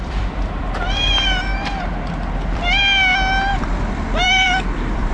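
A hungry street cat meowing three times: two drawn-out meows and then a shorter, louder one near the end, begging for food.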